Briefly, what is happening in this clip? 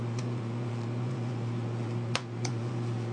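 Steady low hum from a fan or appliance in the room.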